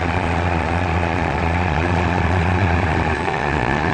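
Concrete mixer truck running steadily while its drum turns to mix the load, with a low steady hum that fades a little past three seconds in.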